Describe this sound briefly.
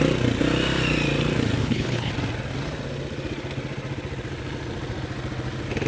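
Dirt bike engine running over rough off-road ground, its pitch rising and falling again and again as the throttle is opened and closed.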